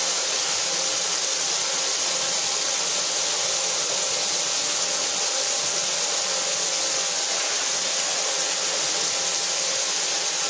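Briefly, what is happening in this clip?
Mitsubishi MH-50C horizontal machining center face-milling metal blocks under flood coolant: a steady hiss of coolant spray and cutting, with a few steady tones from the spinning cutter in it.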